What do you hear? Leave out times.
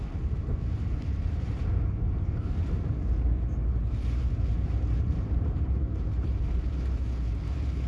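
Steady low rumble of a car driving on a wet street, heard from inside the cabin: engine and road noise.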